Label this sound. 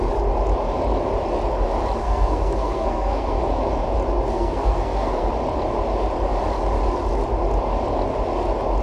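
rumble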